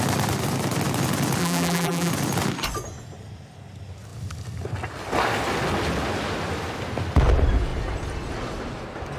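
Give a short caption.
Long bursts of rapid machine-gun fire.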